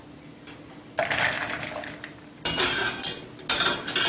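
A metal strainer scraping and clanking in a stainless steel pot as boiled quail eggs are scooped out, in three short spells of clatter about a second apart.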